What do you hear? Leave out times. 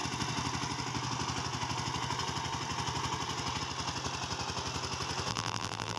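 Two-wheel power tiller's single-cylinder diesel engine running steadily as the tiller drives along, a rapid even engine beat that never lets up.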